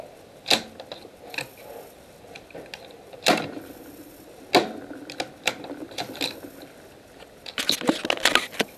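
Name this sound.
rifle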